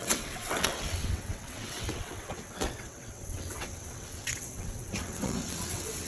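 Footsteps and phone-handling noise while walking through a house and out a door, with several sharp clicks and knocks along the way. A voice begins right at the end.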